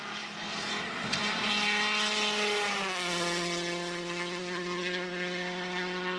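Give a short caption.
A Trabant's two-stroke engine running as the car pulls away.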